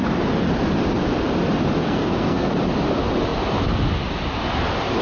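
Heavy ocean swell surging and breaking into whitewater against the foot of a sea cliff, a steady wash of surf, with wind buffeting the microphone.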